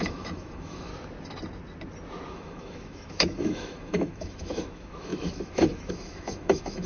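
Light handling noises of metal transmission parts on an automatic transmission's input clutch drum: a sharp click about halfway in, then several light knocks and taps as the spring-compressor guide is seated.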